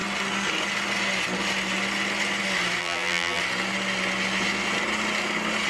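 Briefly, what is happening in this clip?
Black+Decker countertop blender running steadily, chopping green peppers and onion into a purée. The motor's hum wavers slightly in pitch as the load shifts.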